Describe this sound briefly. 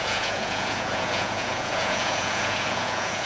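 US Coast Guard MH-65 Dolphin helicopter passing close by: its twin turbine engines and rotors make a loud, continuous whine with steady tones.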